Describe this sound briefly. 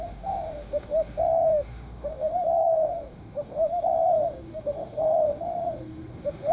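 Spotted dove cooing: its typical phrase of short coos, repeated over and over with only brief gaps.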